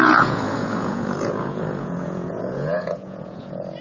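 Motocross motorcycle engine running loud at high revs close by, dropping away sharply about half a second in. Fainter engines of bikes further off follow, rising and falling in pitch, and fade out a little after three seconds.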